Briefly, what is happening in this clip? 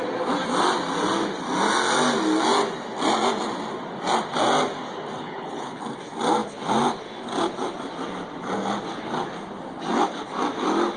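Monster truck's supercharged V8 revving up and down again and again as it drives and jumps, loud and coarse.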